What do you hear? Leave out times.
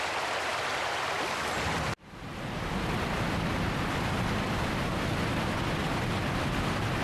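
Heavy rain pouring down, a dense steady hiss.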